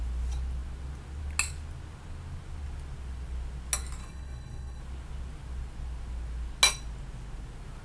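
A spoon clinking against a ceramic bowl: three sharp clinks a couple of seconds apart, the last the loudest, over a low steady hum.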